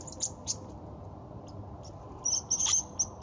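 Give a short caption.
Black-capped chickadees calling.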